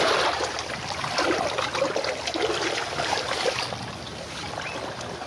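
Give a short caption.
Small waves washing and splashing on the rocky shore in uneven surges that swell and fade.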